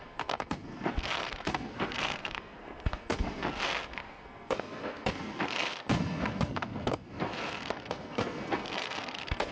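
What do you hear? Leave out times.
Aerial fireworks shells bursting in quick succession.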